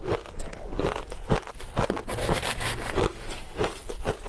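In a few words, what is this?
chewing ice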